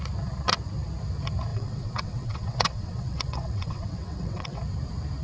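Steady high drone of forest insects over a low rumble, with scattered short sharp clicks. Two of the clicks are louder, one just under half a second in and one just under two and a half seconds in.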